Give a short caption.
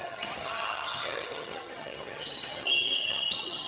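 Indoor volleyball rally in a large gymnasium: players and onlookers calling out and talking over each other, with the ball being struck several times, all echoing in the hall.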